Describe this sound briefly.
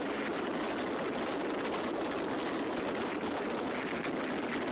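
Loud, steady rushing noise of a vehicle at speed, heard from inside the cabin: wind and road noise blended with the engine's drone.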